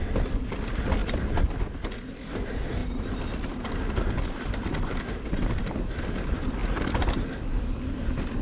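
Mountain bike riding along a dirt trail: tyre noise and a steady clatter of rattles and knocks from the bike over rough ground.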